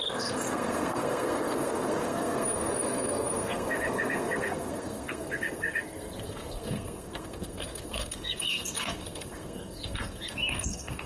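A car pulls up and stops, its engine and tyre noise fading out about four and a half seconds in, while small birds chirp. Then a run of sharp clicks and knocks as a key is worked in a door lock and the handle turned, with birds calling.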